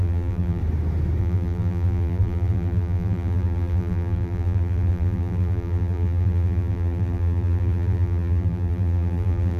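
Steady low drone of a car driving on a highway, heard from inside the cabin: constant road and engine noise with an even low hum.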